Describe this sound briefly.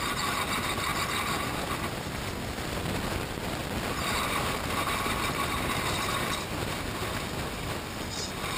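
Radio-controlled scale Land Rover Defender crawler working over loose stones and dirt: its small electric motor and gears whine faintly, rising and falling with the throttle, and its tyres crunch on gravel.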